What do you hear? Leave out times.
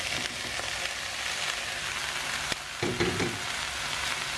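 Olive oil sizzling steadily in a pan as chopped onions and green chilies are stir-fried with a metal spatula, with small scraping ticks. Crispy fried tofu cubes go in and are tossed with them.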